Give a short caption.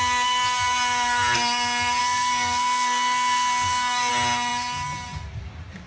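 A small electric power tool, like a cordless drill or driver, running with a steady whine at one pitch.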